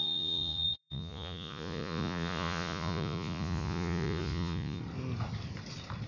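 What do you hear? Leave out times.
Busy street noise with vehicle engines running, cut off abruptly for an instant a few times.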